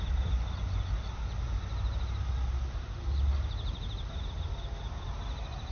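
A high, fast-pulsing insect trill in repeated bursts of about a second each, over a low steady rumble.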